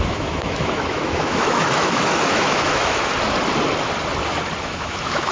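Ocean surf washing on the beach, a wave swelling about one and a half seconds in and slowly fading, with a single faint click just under half a second in.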